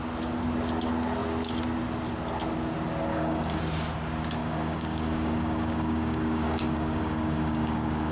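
Scattered small clicks and taps from hands handling ignition wires and a crimped wire terminal at the coil, over a steady low hum.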